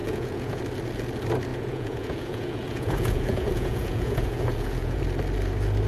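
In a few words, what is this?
car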